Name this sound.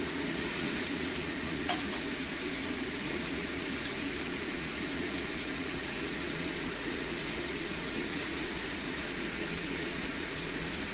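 water tap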